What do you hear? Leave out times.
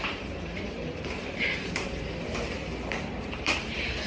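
Low room noise with a few soft, sharp clicks and knocks.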